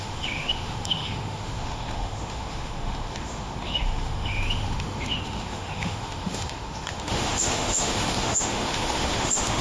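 Small songbirds chirping over a steady outdoor background. The first half has a few short two-note chirps; about seven seconds in the background changes and sharper, higher chirps come about once a second.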